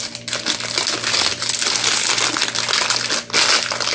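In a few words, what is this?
plastic packaging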